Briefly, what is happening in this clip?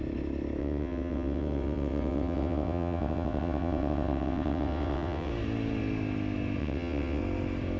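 Honda CRF300L's single-cylinder four-stroke engine running under way, its pitch rising and falling as it revs through the gears.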